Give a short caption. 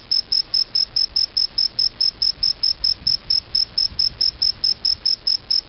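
A male cricket singing at very close range.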